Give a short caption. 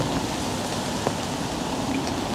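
Steady hiss of light rain, with a few faint drop ticks.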